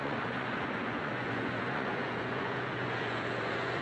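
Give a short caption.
Steady noise of a rail yard heard through a camcorder microphone.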